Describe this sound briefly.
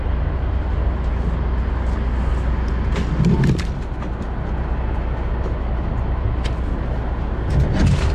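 Truck-mounted crane's engine running steadily under load.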